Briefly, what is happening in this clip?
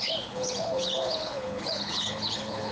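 Small birds chirping over and over, with lower warbling calls, over a steady low hum.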